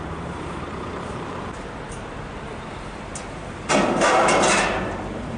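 Heavy vehicle engine running with a steady low rumble beside the road. Two loud bursts of rushing noise cut in, one of about a second at three and a half seconds in and a shorter one near the end.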